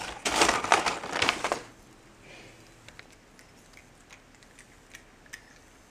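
Close crinkling and rustling for about two seconds, then near quiet with a few faint ticks.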